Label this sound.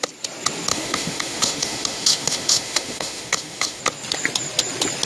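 stone pestle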